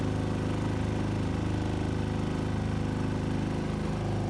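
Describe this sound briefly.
Single-cylinder 6.5 hp Predator engine on a Four Rivers Mini mud motor, running steadily under way as it pushes a small boat across shallow floodwater.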